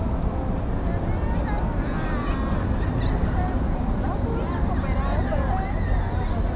Ignacio Zaragoza, Centro, León, Gto., Mexico - Plaza Expiatorio aún durante la pandemia de COVID-19.
Plaza Expiatorio during the COVID-19 pandemic still.
Now with more people because 41.43% of the country is fully vaccinated to this date.
You can hear the toy of a child playing nearby, people coming and going, cars passing, a traffic officer, among other things.
I made this recording on October 23rd, 2021, at 8:34 p.m.
I used a Tascam DR-05X with its built-in microphones.
Original Recording:
Type: Stereo
Plaza Expiatorio aún durante la pandemia de COVID-19.
Ahora ya con más gente debido a que el 41,43% del país está completamente vacunada a esta fecha.
Se escucha el juguete de un niño jugando en la cercanía, gente que va y viene, carros pasando, un oficial de tránsito, entre varias cosas más.
Esta grabación la hice el 23 de octubre de 2021 a las 20:34 horas.
Usé un Tascam DR-05X con sus micrófonos incorporados.